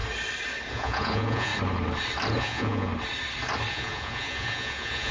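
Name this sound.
starting fluid spray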